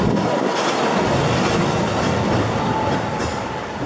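Hong Kong Peak Tram funicular car running on its rails as it passes close by, loudest as it goes past and fading steadily as it moves away along the track.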